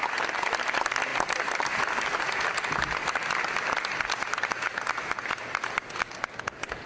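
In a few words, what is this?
crowd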